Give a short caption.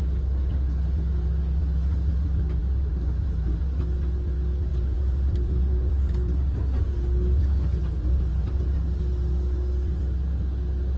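Amphibious excavator's diesel engine running steadily under working load, heard from the cab as a low drone. Short cracks and scrapes come through a few times as the bucket tears through brush, roots and mud.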